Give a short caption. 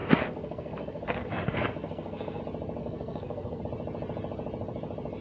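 A steady mechanical hum of a running motor.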